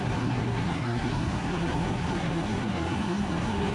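Steady low hum that runs without a break.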